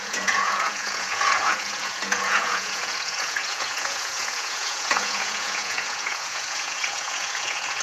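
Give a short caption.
Pieces of goat heart sizzling in hot oil in a cast-iron frying pan, with a steady hiss throughout.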